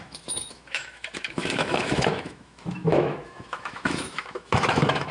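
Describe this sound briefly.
DeWalt cordless power tools with hard plastic bodies knocking and clattering against each other as they are packed by hand into a soft fabric tool bag, in an irregular run of knocks and rustles.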